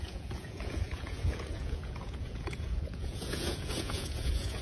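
Wind rumbling on the microphone, with faint small splashes and knocks from a young macaque dabbling its hands in a plastic basin of water.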